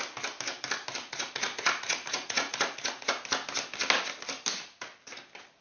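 A tarot deck being shuffled by hand: a quick run of crisp card clicks, about six or seven a second, trailing off near the end.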